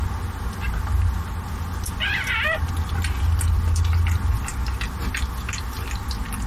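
A newborn puppy gives one short, wavering squeal about one and a half seconds in. Soft, wet clicking follows as the mother dog licks it.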